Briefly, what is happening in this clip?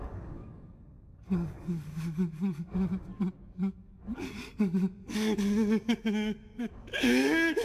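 A man's voice laughing.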